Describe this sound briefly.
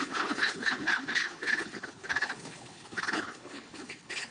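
Long-tailed macaques calling.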